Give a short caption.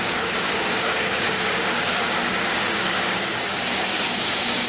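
Sawmill band saw running and cutting lengthwise through a bayur log, a loud, continuous machine noise.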